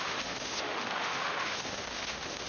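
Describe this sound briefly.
Loud, steady wind rushing over the microphone of a helmet camera on a snowmobile moving at speed, with the snowmobile's engine running underneath.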